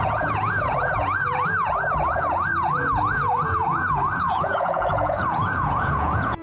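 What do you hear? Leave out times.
Police car siren on a fast yelp.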